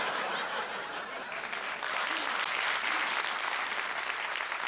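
Studio audience applauding after a punchline, a dense steady clapping that swells a little about one and a half seconds in.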